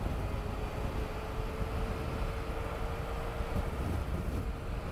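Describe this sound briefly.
Wind rushing over the camera microphone on a moving BMW F800 GSA motorcycle, with the bike's parallel-twin engine running underneath at cruising speed, its note drifting slightly as the throttle changes.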